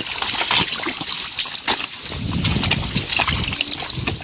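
Hands and bare feet splashing and squelching in shallow muddy water, a run of short irregular splashes and sucking sounds as the mud is searched for fish.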